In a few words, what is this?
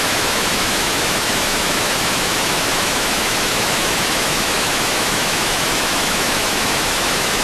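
op amp noise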